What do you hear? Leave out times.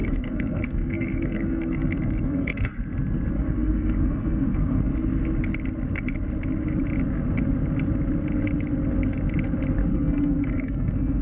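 Seated electric scooter riding along a paved path: a steady motor whine that drifts slightly in pitch over tyre rumble and wind noise on the microphone. A few sharp knocks break in.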